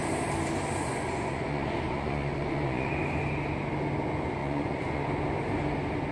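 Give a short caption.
Alstom Metropolis C830 metro train running through a tunnel, heard from inside the carriage: a steady rumble of wheels and running gear with a traction whine.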